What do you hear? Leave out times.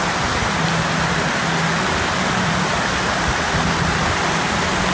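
Many jets of an illuminated fountain splashing into the basin, a steady rushing hiss of falling water.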